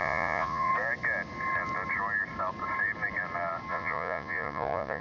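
A distant station's single-sideband voice heard through an Elecraft KX2 transceiver's speaker on the 20-metre band. The voice is narrow and tinny, with steady whistling tones under it, and it starts with about a second of receiver hiss.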